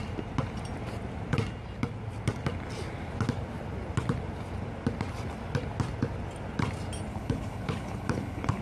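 A run of short, sharp thumps or knocks, irregular at about two or three a second.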